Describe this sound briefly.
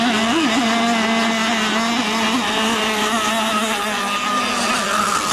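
Nitro engines of 1/8-scale radio-controlled racing hydroplanes running flat out, a steady high-pitched buzzing drone with small rises and falls in pitch.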